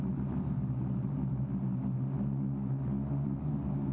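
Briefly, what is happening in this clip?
Parrot AR.Drone 2.0 quadcopter's four electric motors and propellers running steadily, with a thin high whine over the drone of the blades, heard up close from the camera mounted on the drone.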